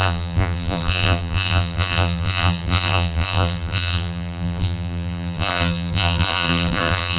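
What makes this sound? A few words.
ratchet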